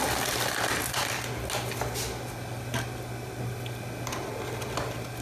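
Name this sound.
hand handling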